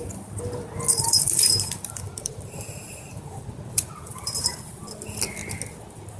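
Leaves and thin twigs of a tree rustling and crackling as they are brushed and bent, loudest in a burst about one and a half seconds in, with a few single sharp clicks later.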